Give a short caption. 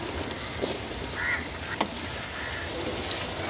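A wooden spatula stirring snail curry in a clay pot, with scattered light taps and scrapes against the pot. A few short animal calls sound in the background.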